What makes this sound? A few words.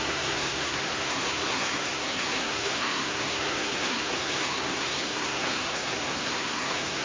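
rain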